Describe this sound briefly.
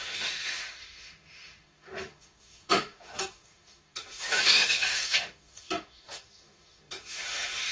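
A wide paintbrush sweeping through wet acrylic paint on a board in three long swishing strokes, with a few light taps between them.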